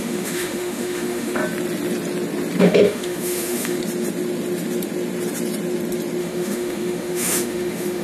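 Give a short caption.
Wooden spoon stirring and scraping scrambled egg around a cast-iron skillet: irregular knocks and scrapes of the spoon on the iron, a few sharper, over a steady hiss.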